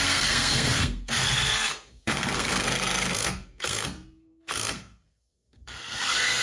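Handheld power tool working wood, running in several short bursts with abrupt stops and a brief silence a little past halfway, then spinning up again with a rising whine that levels off near the end.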